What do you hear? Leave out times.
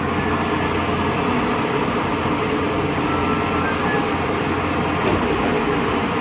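Volvo excavator's diesel engine and hydraulics running steadily as the arm and bucket are worked.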